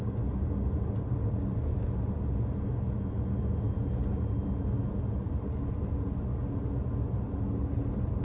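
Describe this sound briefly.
Steady low rumble of a car driving, engine and tyre road noise heard from inside the cabin.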